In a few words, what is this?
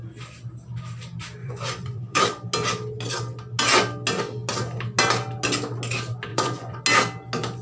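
wok and spatula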